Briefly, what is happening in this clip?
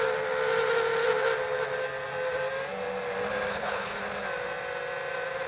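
Quadcopter's electric motors and propellers whining as it flies, the pitch rising and falling continuously with the throttle, over a hiss of rushing air.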